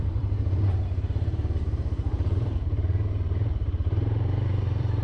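Engine of a moving road vehicle running steadily under way, a dense rapid low pulsing.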